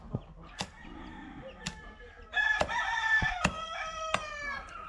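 A rooster crows once: a long call starting about two and a half seconds in, holding and then falling. Under it come sharp knocks about once a second from a large knife chopping into a marlin's carcass.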